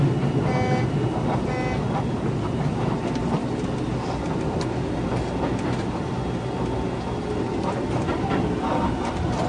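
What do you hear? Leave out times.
Keisei 3000 series electric train heard from inside a carriage: wheels running on the rails with a steady rumble and scattered clicks.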